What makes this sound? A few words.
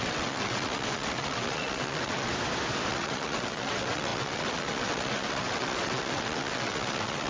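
rushing noise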